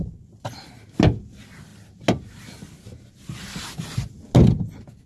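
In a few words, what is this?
door panel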